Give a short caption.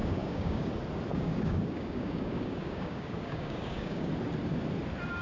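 Wind buffeting the microphone over the wash of choppy surf and waves.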